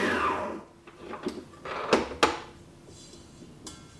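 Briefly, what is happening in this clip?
Electric stand mixer kneading bread dough with a dough hook in a stainless steel bowl.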